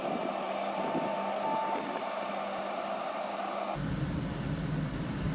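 Tracked skid steer running under hydraulic load as its loader arms raise the sickle bar mower, a steady whine over the engine. About three and a half seconds in it changes abruptly to a lower, rumbling engine idle.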